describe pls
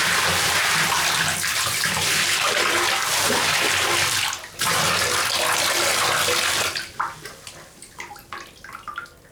Sound effects > Objects / House appliances
Water. Bathroom. Bathtub
Bathroom, Water, Bathtub